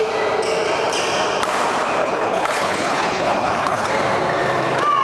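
Badminton rally: a few sharp racket hits on the shuttlecock and a short falling shoe squeak on the court mat near the end, over the steady hubbub of a busy sports hall.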